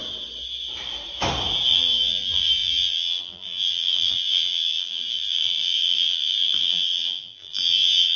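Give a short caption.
School fire alarm horn strobes sounding a loud, high-pitched tone that pulses on and off with short gaps during a fire drill.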